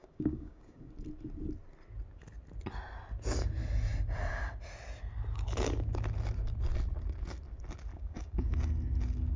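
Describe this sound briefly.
Close-miked crunching and chewing of crisp panipuri shells.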